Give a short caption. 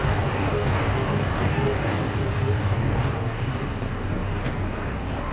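Diesel railcar running, heard from inside the cabin.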